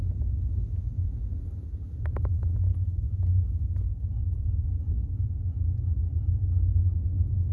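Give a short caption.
Low, steady engine and road rumble inside a car's cabin as it pulls away and drives on a narrow road.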